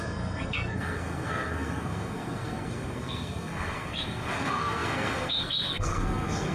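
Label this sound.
bird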